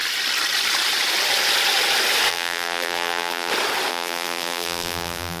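Lentils deep-frying in hot oil, a steady sizzling hiss that swells about half a second in and eases a little near the end. The sizzling means the lentils are still cooking; they are ready to pull once it stops.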